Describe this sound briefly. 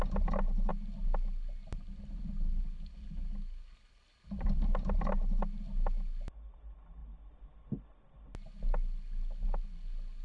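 Jackson Kayak Coosa HD's plastic hull scraping and grinding over the gravel and rocks of a shallow creek bed as it is dragged through the shallows.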